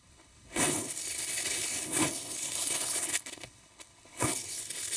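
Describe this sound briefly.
Alien brand Crazy Comets 8-shot Roman candles firing.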